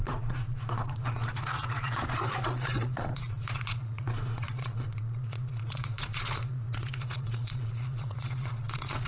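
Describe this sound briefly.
Foil trading-card booster pack wrapper being crinkled and torn open by hand, in two spells of rustling and tearing, over a steady low hum.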